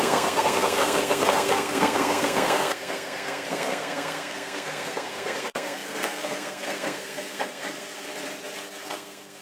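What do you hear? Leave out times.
Electric apple mill running and shredding whole apples, a loud, dense crunching over a steady motor hum.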